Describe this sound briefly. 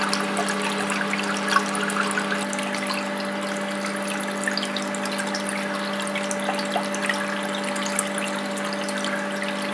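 Small paludarium waterfall trickling and splashing into its pool, with fine drips, over the steady low hum of the water pump that drives it.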